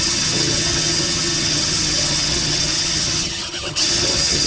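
18V cordless drill running steadily under load as a bit drills the head off a stripped screw. The motor whine eases for a moment about three and a half seconds in, then picks back up.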